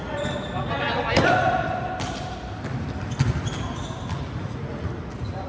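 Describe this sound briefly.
A volleyball being struck and bouncing on a hardwood gym floor: sharp slaps at irregular intervals.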